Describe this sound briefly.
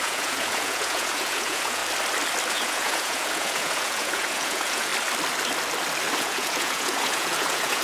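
Shallow rocky river rushing steadily over stones.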